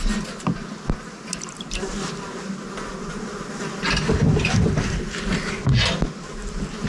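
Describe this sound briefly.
Flies buzzing.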